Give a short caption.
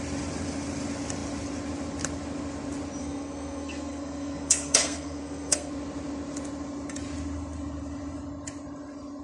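Steel hand tools knocking and clinking on the metal gear-lever housing of a tractor gearbox.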